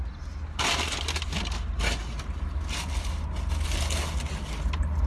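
Close-up chewing of a burger topped with breaded mozzarella sticks, with a loud crunch about a second in followed by irregular crackling and crushing sounds, over a steady low hum.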